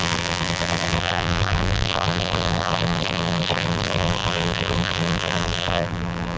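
Running footsteps, about three a second, over a low steady hum; the steps stop about five and a half seconds in.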